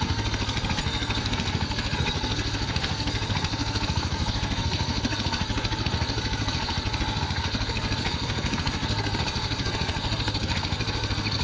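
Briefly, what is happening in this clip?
Homemade circular saw bench running steadily, its motor drone and spinning blade ripping waru (sea hibiscus) wood into rafter strips.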